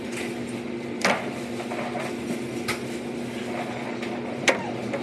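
A steady machine hum with three sharp knocks about one and a half to two seconds apart; the last knock, near the end, is the loudest.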